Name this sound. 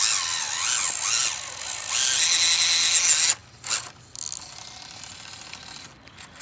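RC crawler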